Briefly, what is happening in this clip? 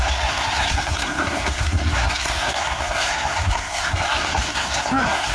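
Muddy water sloshing and splashing as a pair of oxen drag a wooden levelling board through a flooded rice paddy.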